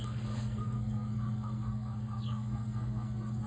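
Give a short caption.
Outdoor ambience: a steady low hum throughout.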